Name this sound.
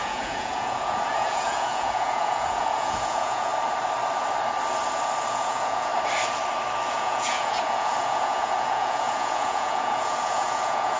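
hair dryer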